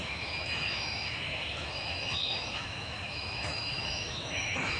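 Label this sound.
insect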